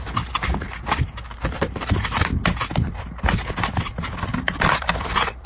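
An orange 3D-printed plastic doubler being worked into the opening of a printed lightweight-PLA fuselage by hand: light scrapes and small plastic clicks. The sharpest clicks come about two and four and a half seconds in, with a dull knock near the end.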